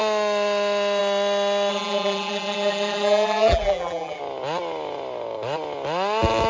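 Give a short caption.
Ported Partner 5000 two-stroke chainsaw cutting through a log at full throttle, holding a steady high-pitched engine note under load.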